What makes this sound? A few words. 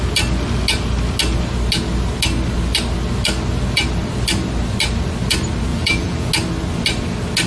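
ticking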